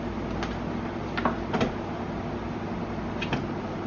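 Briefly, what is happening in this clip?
Light kitchen handling sounds as raw steaks are seasoned and shifted around in a metal baking pan: about half a dozen brief clicks and taps from the plastic seasoning shaker and the meat against the pan, over a steady background hum.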